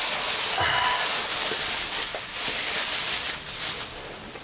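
Rustling and shuffling as a person bends down and handles things to pick up a stack of books, with a brief vocal noise about a second in; the rustling fades toward the end.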